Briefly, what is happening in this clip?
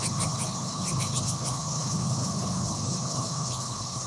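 A flock of American goldfinches at tube feeders giving short scattered chirps.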